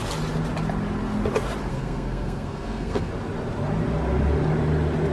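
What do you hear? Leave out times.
A cardboard gift box and its packaging being handled.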